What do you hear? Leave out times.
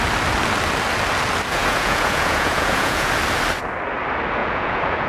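Heavy rain falling as a steady, loud hiss.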